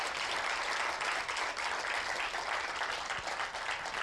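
Lecture audience applauding: dense, steady clapping from many hands that begins to thin out near the end.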